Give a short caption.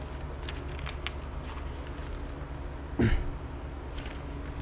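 Small clicks and rustles of handling over a steady low hum.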